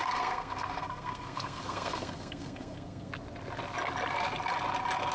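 A person quietly sipping a lavender oat-milk latte, with a few faint clicks from the cup.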